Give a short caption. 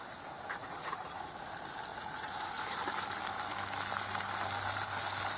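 Chopped shallots sizzling in hot oil in a kadai: a loud, steady hiss that starts the instant they go into the pan.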